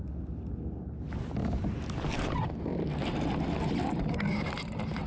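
Steady wind on the microphone over a kayak on open water. From about one and a half seconds in come irregular knocks and clatter as fishing gear is handled on the kayak.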